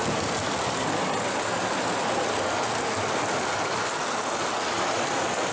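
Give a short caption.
A model train running on an exhibition layout, a steady unbroken noise.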